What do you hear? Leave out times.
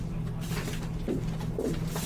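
About six light knocks and clicks, spread out irregularly, over a steady low hum.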